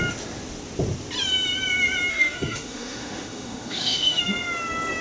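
A house cat meowing twice: two long, drawn-out meows, the second starting about two and a half seconds after the first.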